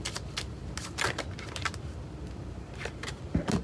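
An oracle card deck being shuffled and handled, a run of soft irregular card flicks and clicks, with a card drawn and laid down on the table near the end.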